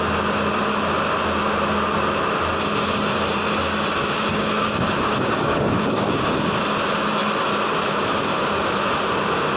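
R42 subway train standing in the station with its equipment giving a steady hum. A few clunks and a louder rough patch come about four and a half to six and a half seconds in.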